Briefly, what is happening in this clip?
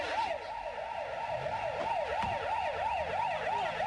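Ambulance siren.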